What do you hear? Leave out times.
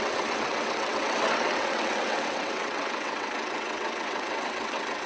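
Tractor pulling a broad bed former-cum-seeder through tilled soil: steady engine and machinery noise with a few sharp clicks.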